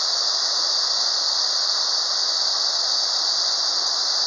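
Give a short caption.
Cicadas in the forest giving a loud, steady, high-pitched drone, with a rush of water from the small cascades underneath.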